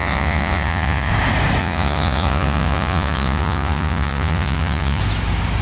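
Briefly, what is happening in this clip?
Cars passing on a nearby road.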